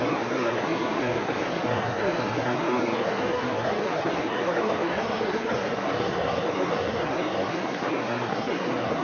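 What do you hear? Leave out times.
Steady machinery noise, an even hiss with a faint low hum underneath, unchanging throughout.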